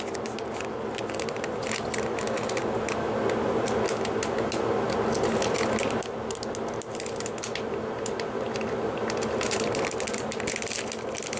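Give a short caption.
Crackling and clicking of a foil sticker-pack wrapper being torn open and handled, and the stickers inside being shuffled. A steady low hum runs underneath.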